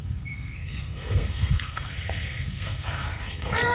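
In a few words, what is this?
rooster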